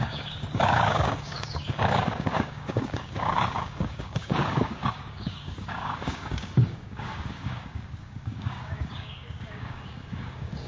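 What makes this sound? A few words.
horse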